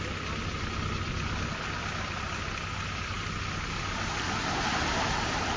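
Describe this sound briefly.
Surf breaking on a sandy beach over a steady low rumble.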